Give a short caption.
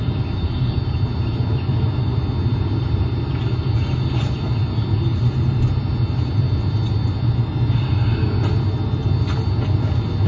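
A steady low rumble, with a few faint clicks and knocks scattered through it.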